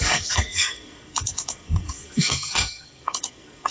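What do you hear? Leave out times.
Computer mouse button clicking: quick double-clicks in small tight bursts.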